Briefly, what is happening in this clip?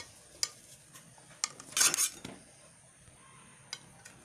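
Kitchen knife cutting a block of paneer on a stainless steel plate.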